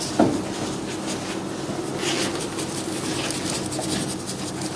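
Small paintbrush dabbing and scrubbing paint through a plastic stencil sheet onto wood: a run of light, quick scratchy strokes, with one sharper tap near the start.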